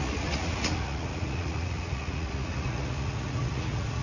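A vehicle engine running nearby with a steady low rumble that grows stronger about two and a half seconds in, with a couple of sharp metallic clicks about half a second in.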